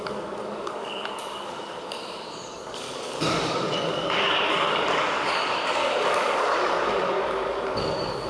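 Table tennis ball clicking off bats and table during a rally, sharp single knocks. From about three seconds in, a louder wash of noise rises in the hall and covers the knocks, easing near the end.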